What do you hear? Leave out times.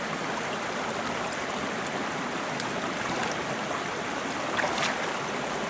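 Shallow river running over rocks: a steady rush of water, with scattered light clicks and rustles on top.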